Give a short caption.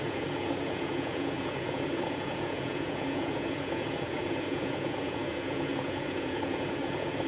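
Miele Novotronic W715 front-loading washing machine rinsing a double duvet.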